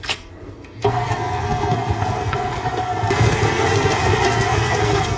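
KitchenAid stand mixer motor running with its flat beater shredding cooked chicken breasts in the steel bowl. A short click comes just before it starts about a second in, and it gets louder about two-thirds of the way through.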